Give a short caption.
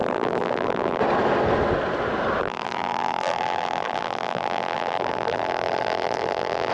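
Car driving.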